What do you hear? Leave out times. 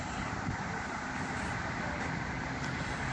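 Cars driving past on a road, with a steady background of traffic noise.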